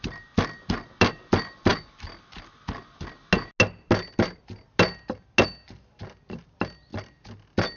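Stone pestle pounding in a heavy stone mortar, crushing chilies and garlic into a paste: steady strikes about three a second, each a hard knock with a short ringing clink from the stone.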